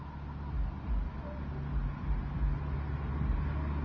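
A motor vehicle's engine running close by with a steady low hum, which grows louder about halfway through.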